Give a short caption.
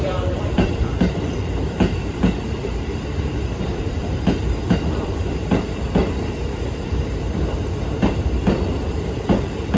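Keikyu 2100-series limited express train passing slowly: a steady, even clatter of its wheels over the rail joints.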